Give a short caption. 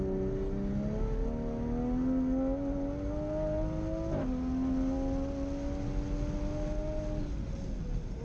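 Toyota GR Supra (A90) time-attack car's engine, heard from inside the cabin at speed on track. It runs high and falls away under braking.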